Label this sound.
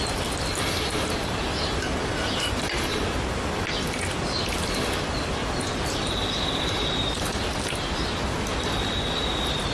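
spatula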